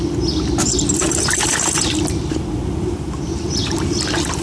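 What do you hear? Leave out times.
Small dog splashing and sloshing in shallow water in a plastic kiddie pool, in irregular short splashes as it moves about.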